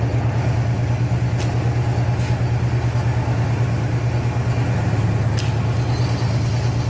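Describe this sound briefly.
Steady low mechanical hum, like an idling engine or motor, with a few faint scattered clicks.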